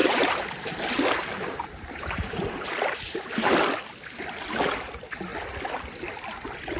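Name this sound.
waves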